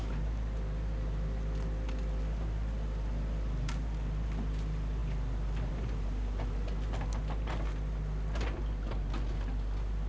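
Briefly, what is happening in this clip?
Excavator's diesel engine running steadily under the rush of water pouring over a concrete weir.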